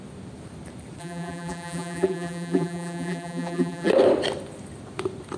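Cats moving on a wooden tabletop: a few light taps, then one louder knock with a brief scrape about three and a half seconds in.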